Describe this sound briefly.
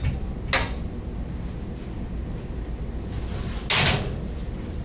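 Scattered knocks and clatters of aluminium extrusion bars and frame parts being handled and set down.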